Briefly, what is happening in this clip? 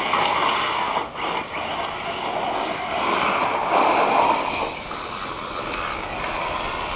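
1/8-scale electric RC car with a Castle Sidewinder 8th brushless combo and a 2200 kV motor on 3S, driving on gravel.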